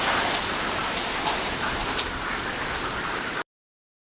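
Steady, heavy rain falling, an even hiss with scattered drip ticks, which cuts off suddenly near the end.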